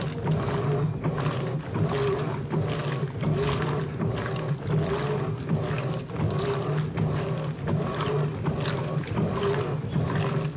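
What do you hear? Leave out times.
Electrolux LBU15 top-loading washing machine agitating a soapy load.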